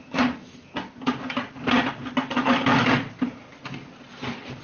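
Sheet-metal windscreen of a Berger camping kitchen clicking and rattling as its panels are handled and fitted into holes in the slatted tabletop: a handful of light knocks, the loudest about three seconds in.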